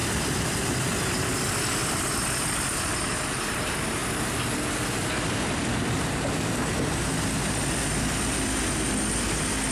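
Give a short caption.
Heavy rain with truck and car traffic passing on a flooded road: a steady hiss of rain and water under low engine sound.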